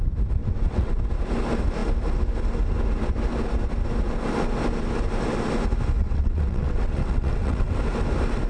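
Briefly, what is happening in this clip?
Diesel engine of a digger derrick truck running steadily to power the hydraulics while the Telelect Commander 6000 boom is slowly worked.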